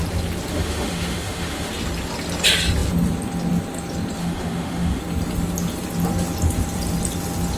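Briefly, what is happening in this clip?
Steady commercial-kitchen background noise: an even rush like running water over a low, constant hum.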